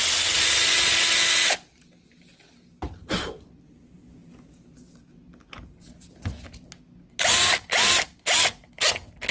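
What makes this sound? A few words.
drill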